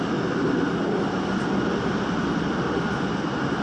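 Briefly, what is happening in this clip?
Busan Metro Line 3 train running through a tunnel, heard from on board: a steady rumble of wheels on the rails and the running gear.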